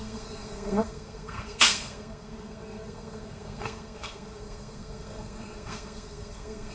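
Steady buzzing of many bees from a wild colony whose nest has been broken open, with a sharp knock about two seconds in and a few fainter clicks.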